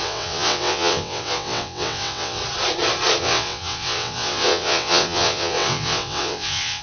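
Whiteboard eraser rubbing back and forth across a whiteboard, wiping off marker writing in quick repeated strokes, about three a second, that stop just before the end.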